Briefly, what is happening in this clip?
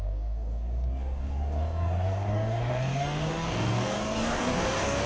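Chevrolet C7 Corvette Grand Sport's 6.2-litre LT1 V8 heard right at the tailpipes through the stock NPP dual-mode exhaust with its valves closed (Eco/Tour mode), while the car drives.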